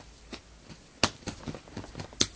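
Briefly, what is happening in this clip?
Fingers tapping and clicking on a carrot-shaped orange object.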